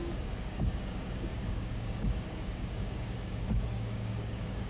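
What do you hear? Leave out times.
Ford Flex windshield wipers sweeping the wet windshield, the freshly trimmed blades being tested.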